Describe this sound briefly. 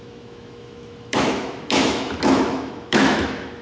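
A plywood panel being knocked down into a wooden crate top by hand.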